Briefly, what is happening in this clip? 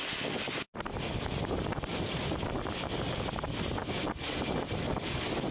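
Dogsled moving downhill over snow: a steady rushing hiss and scrape from the runners and the moving sled, with wind buffeting the microphone.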